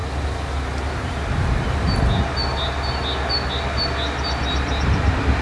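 DB Class 628 diesel railcar running at a distance, a low steady rumble that grows a little louder. In the middle a small bird sings a quick run of repeated high two-note phrases, about two a second.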